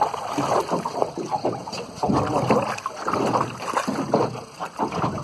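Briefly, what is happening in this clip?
Water lapping and sloshing against the hull of a small boat, with wind buffeting the microphone in uneven gusts.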